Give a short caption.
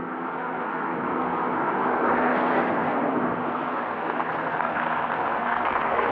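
A road vehicle passing on the adjacent road.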